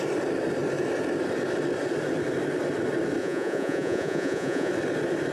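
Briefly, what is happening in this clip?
Small metal-melting furnace running with a steady, unbroken rushing noise while it heats a crucible of aluminium cartridge cases toward melting.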